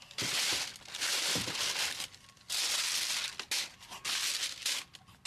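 Packaging crinkling and rustling as it is handled, in about four loud bursts of a second or so each.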